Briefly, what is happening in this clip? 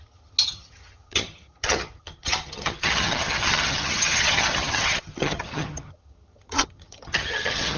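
A run of clicks and knocks from a lever door handle and door.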